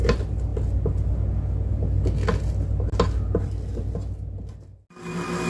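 A utensil scraping and tapping against a stainless steel mixing bowl in scattered knocks as thick whipped cream is knocked down off the sides. After a short gap near the end, the KitchenAid Professional 6000 HD stand mixer's motor starts up and runs with a steady whine, its wire whisk beating the cream toward the butter stage.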